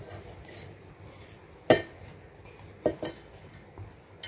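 A few sharp clinks and knocks of kitchenware against a stainless-steel grinder jar as fresh coriander is tipped in from a glass bowl. The loudest comes about two seconds in, with a quick pair about a second later and another near the end.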